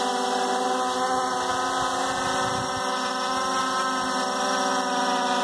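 Hubsan X4 H501S quadcopter hovering close overhead, its four brushless motors and propellers giving a steady whine held at a constant pitch.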